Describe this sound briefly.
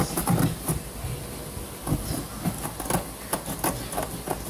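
Fingers tapping and scratching on a corrugated-cardboard cat house.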